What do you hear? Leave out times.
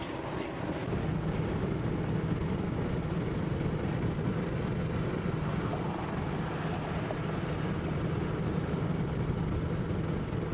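Steady highway road noise heard from inside a moving car running beside a multi-axle heavy-haul tractor-trailer: tyres on pavement and the rig's diesel engines.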